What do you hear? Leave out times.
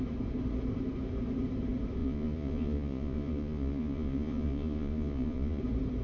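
Steady low hum and rumble of a stationary RER B electric train heard from inside its driver's cab.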